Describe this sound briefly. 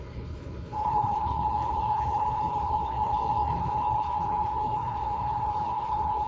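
Emergency Alert System attention signal, the steady two-tone alert, playing through a small portable radio's speaker during a monthly EAS test.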